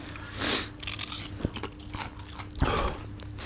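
A person biting and chewing a crunchy snack, a few soft crunches with one louder bite about two and a half seconds in.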